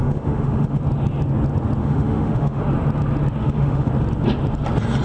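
Steady engine and road noise of a moving vehicle: a constant low drone.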